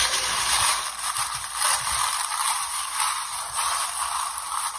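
Packaging being handled, rustling and crinkling steadily, with one sharper crackle about two seconds in.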